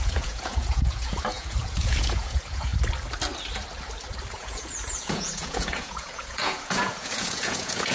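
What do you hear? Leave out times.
Water sloshing and trickling around a person wading at a culvert mouth while sticks are raked out of a beaver-dam clog, with irregular sharp knocks and clatters of wood and the rake.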